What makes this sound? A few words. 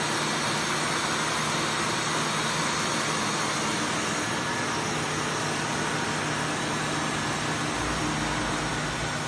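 air compressor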